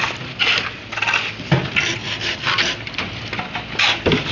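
Steel pans of wet concrete scraping and clattering as concrete is tipped and worked over steel reinforcement, in a run of uneven scrapes with a sharp knock about four seconds in.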